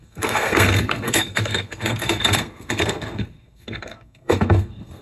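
Small metal hand tools clicking and clattering as they are handled and sorted in a toolbox: a dense run of rapid clicks for about three seconds, then one sharper knock near the end.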